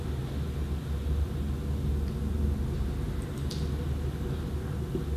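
Steady low background rumble with faint hiss, and a couple of faint clicks, one shortly after the start and one about three and a half seconds in.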